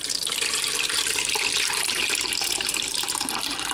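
Curdled soy milk, tofu curds in whey, poured in a steady stream from a stainless steel pot into cheesecloth and splashing as it strains: the curds are being separated from the whey.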